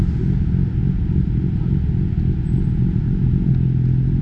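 Busy city-street traffic: a steady low rumble of passing motor vehicles, with one engine's note standing out near the end.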